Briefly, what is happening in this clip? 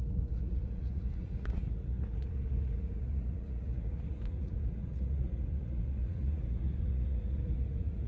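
A car's engine and tyre rumble heard from inside the cabin while driving slowly, a loud steady drone with an engine hum that wavers slightly in pitch.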